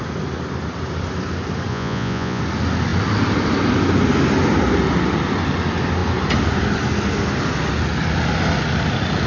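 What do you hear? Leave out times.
City street traffic: a stream of motor scooters and cars driving through an intersection.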